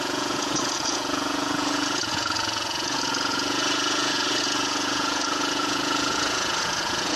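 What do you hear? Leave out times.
Off-road motorcycle engine running at low, changing speed.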